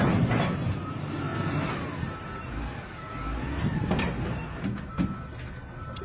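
A dump truck with its loaded bed raised tipping over onto its side: a vehicle engine runs under a steady rumble, with a few sharp knocks from about three and a half seconds in as the truck goes over.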